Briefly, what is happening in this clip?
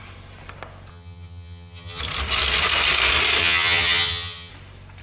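A floor jack is let down from under a garden tractor with a few light clicks.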